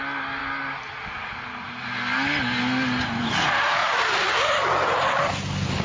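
Rally hatchback's small petrol engine holding a steady note, then revving higher about one and a half seconds in. About three and a half seconds in comes a loud rushing noise for about two seconds as the car slides off the road onto grass and dirt, tyres skidding and throwing up dust. The engine is heard again near the end.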